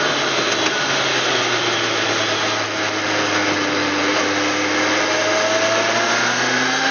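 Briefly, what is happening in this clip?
Suzuki GSX650F's inline-four engine running at steady riding revs over wind and road noise.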